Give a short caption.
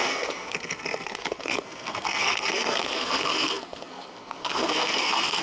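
A fishing reel cranked in spells with short pauses, its gears clicking rapidly, as a hooked carp is wound in.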